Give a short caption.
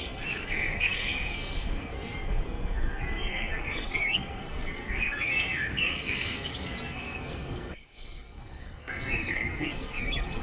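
Many small birds chirping and chattering at once, a dense, continuous chorus of short high calls over a low background rumble.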